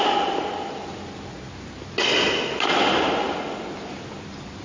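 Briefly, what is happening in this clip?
Badminton racket strikes on a shuttlecock in a backhand drill.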